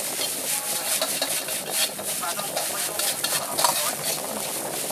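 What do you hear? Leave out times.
A metal wok ladle repeatedly scraping and knocking against a steel wok as noodles are stir-fried, over a steady sizzle of frying.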